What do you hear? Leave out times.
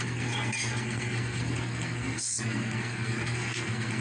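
A few short, light clinks and knocks of plates and plastic tableware being handled on a table.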